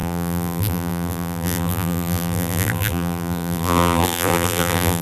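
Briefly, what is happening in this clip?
Four sand-cement blocks dipped into a basin of red-dirt water.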